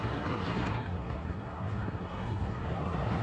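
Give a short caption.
Roller coaster train speeding along its steel track, heard from on board.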